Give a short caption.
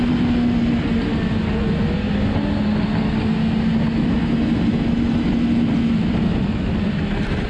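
600 cc inline-four sportbike engine heard from the saddle: short throttle blips at low speed.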